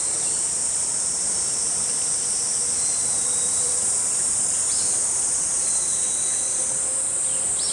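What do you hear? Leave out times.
A steady, high-pitched chorus of insects in summer forest, with scattered short bird chirps.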